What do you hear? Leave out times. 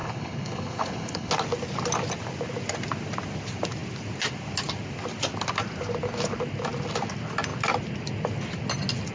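The plastic headlight cowl and wiring of a Yamaha XT600 being handled and worked loose by hand: quiet rubbing and scraping of plastic, with scattered light clicks and knocks.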